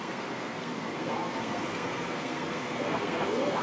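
Steady rushing of a waterfall plunging into a sea cove, heard from a lookout above, blended with the wash of the water below.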